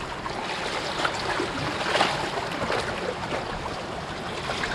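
Shallow water lapping and gurgling against a rocky shore, a steady wash with small splashes.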